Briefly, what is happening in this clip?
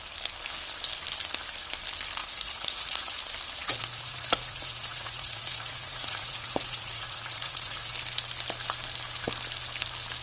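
Three eggs frying in oil in a nonstick pan: a steady sizzle with frequent small pops and crackles.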